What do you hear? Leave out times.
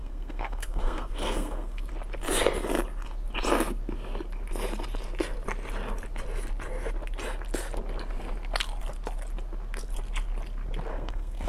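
A person biting and chewing braised sheep rolls, close to a lapel microphone, with irregular bites and chews throughout. A steady low hum sits underneath.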